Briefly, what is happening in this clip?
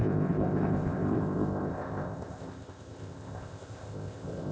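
Monsoon thunderstorm: rolling thunder over steady rain.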